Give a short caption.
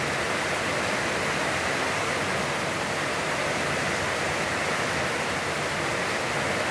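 Heavy, constant rain falling, a steady even hiss with no breaks or thunder claps.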